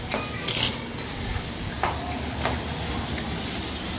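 A few sharp metallic clinks of hand tools, the loudest a brief clatter just under a second in.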